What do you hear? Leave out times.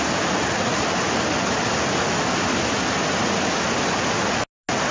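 Heavy rain pouring steadily onto banana leaves and a thatched roof, a dense even hiss broken by four brief cuts to silence.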